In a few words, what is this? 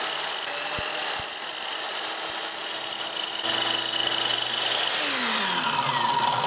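miter saw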